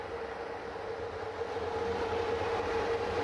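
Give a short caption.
Class 40 (LE 5100) electric locomotive approaching and passing close by, with a steady hum over the rumble of the running gear.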